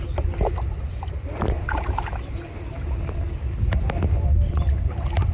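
Shallow water splashing and sloshing as a hooked carp thrashes at the bank edge while being drawn in, with a few sharp splashes or knocks, the loudest about one and a half seconds in. A low steady rumble runs underneath.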